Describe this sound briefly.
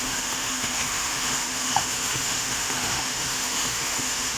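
Diced potatoes, tomato, onion and chile sizzling steadily in a pan while being stirred with a wooden spoon, with a few light taps of the spoon against the pan.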